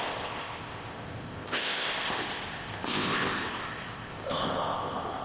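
Badminton shuttlecocks struck hard with rackets in a feeding drill: four sharp hits about a second and a half apart, each ringing on in the hall's echo.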